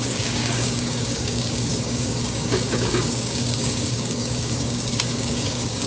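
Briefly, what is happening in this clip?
Sliced onions and garlic sizzling steadily in hot oil in a large metal pot.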